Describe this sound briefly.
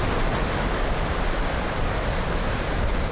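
Ocean surf washing over and draining off coastal rocks.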